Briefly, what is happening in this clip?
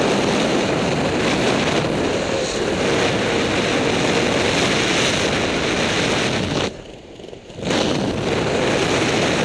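Wind rushing over the microphone of a camera carried by a skydiver descending under a parachute.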